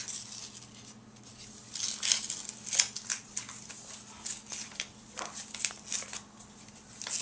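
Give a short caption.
Paper envelope being torn open and handled: an irregular series of short paper rips, rustles and crinkles.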